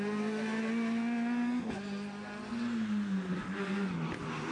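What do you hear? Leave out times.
Small rally car engines, a Peugeot 106 and a Fiat Panda among them, revving hard one after another through a hairpin.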